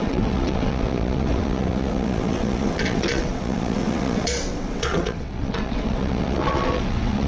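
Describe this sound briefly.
Pause between TIG welds on aluminium diamond plate.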